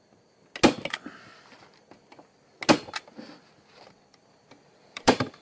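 Manual staple gun driving staples through metal flashing into a wooden frame: three sharp snaps about two seconds apart, each followed closely by lighter clicks.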